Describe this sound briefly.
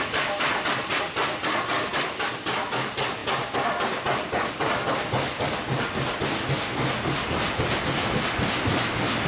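Steam locomotive passing close with a train of passenger cars, a fast, even rhythm of beats over a steady hiss.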